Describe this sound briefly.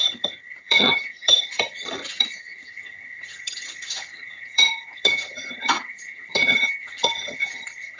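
Metal spoon clinking and scraping against a ceramic bowl: a dozen or so sharp, ringing clinks at irregular intervals. A steady high-pitched tone runs underneath.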